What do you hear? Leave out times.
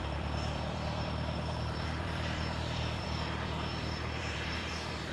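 Pilatus PC-7's Pratt & Whitney PT6A turboprop running at taxi power as the trainer taxis past, with a steady high turbine whine over the propeller's low drone.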